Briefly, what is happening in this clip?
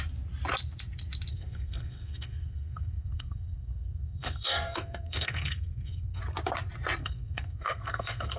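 Plastic pouch of AMSOIL 75W-90 gear oil crinkling and crackling in gloved hands as it is squeezed to push oil into a truck's rear differential, with scattered clicks. A faint low hum runs underneath.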